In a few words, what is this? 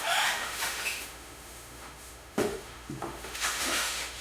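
packaging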